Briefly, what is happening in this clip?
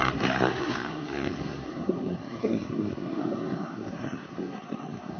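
SAB Goblin 700 radio-controlled helicopter flying: a steady whine from its motor and spinning rotor, over a rushing blade sound.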